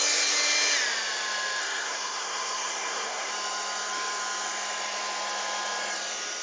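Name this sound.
hair dryer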